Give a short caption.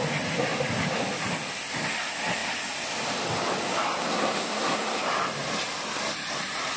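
Pressure-washer lance spraying a high-pressure jet of water onto a car's wheel, tyre and wheel arch: a steady, loud hiss of spray striking rubber and metal.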